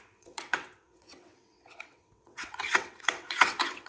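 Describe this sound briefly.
Spoon stirring a thick yogurt-and-spice marinade in a glass bowl, scraping against the bowl in quick repeated strokes.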